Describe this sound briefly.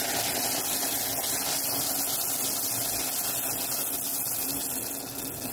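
Picarón dough rings deep-frying in hot oil.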